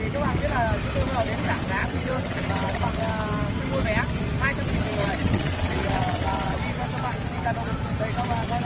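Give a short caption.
A man talking over a steady low engine rumble.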